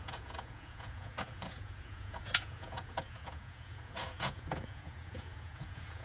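Light metallic clicks and clinks as a small nut is handled and threaded by hand onto a LiFePO4 battery's terminal stud, the sharpest click about two and a half seconds in. A steady low hum runs underneath.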